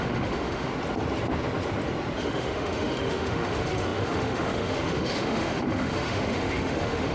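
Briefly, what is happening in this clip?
Passenger train running at speed, heard from the driver's cab: a steady running rumble, with the wheels clicking over rail joints in quick pairs several times.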